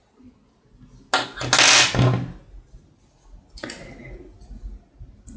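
Handling noise of a crochet hook and yarn being worked: a short rustling clatter starting sharply about one and a half seconds in, then a few faint clicks.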